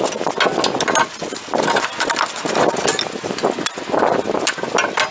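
Wire brush scrubbing the rear brake caliper bracket of a Fiat Ducato, irregular scratchy strokes and small metal clicks. The scrubbing is cleaning the pad seats so that the new pads can slide freely.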